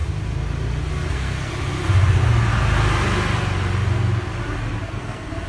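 A vehicle passing by, its noise swelling about one and a half seconds in and fading a couple of seconds later, over a steady low hum.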